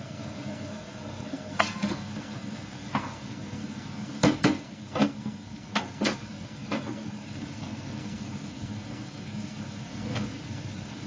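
Beef and masala sizzling steadily as they fry in a steel pot, at the bhuna stage of browning the meat. Sharp metal clinks and knocks of a spoon against the pot break in every so often, the loudest in a quick cluster around four and a half to six seconds in.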